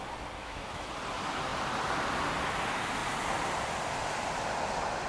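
Surf washing up a sandy beach, a steady rush that swells about a second in.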